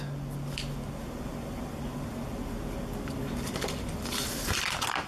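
Crinkling and crackling of a puffy sticker sheet being handled as a sticker is peeled off, mostly in a short cluster about four and a half seconds in, with a faint click about a second in. A low steady hum sits underneath.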